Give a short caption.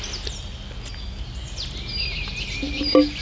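Several songbirds chirping and trilling in woodland over a steady low background noise. A few faint knocks come in between.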